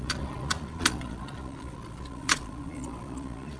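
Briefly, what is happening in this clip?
Scattered small clicks and taps of hands working inside a laptop: cables and connectors unplugged from the motherboard and parts handled on the chassis, over a low steady hum.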